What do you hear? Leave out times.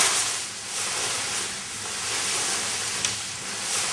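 Fabric boat cover rustling and swishing as it is pulled back over a boat, in uneven surges.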